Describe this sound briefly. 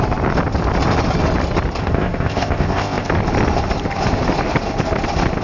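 Wind buffeting the microphone over the rumble and rattle of a steel roller coaster train at speed, heard from a seat on the train.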